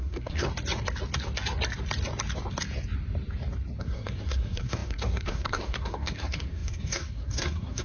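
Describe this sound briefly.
Golden snub-nosed monkey chewing and biting food, many small crunching clicks over a steady low rumble.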